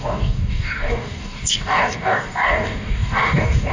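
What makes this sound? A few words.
dog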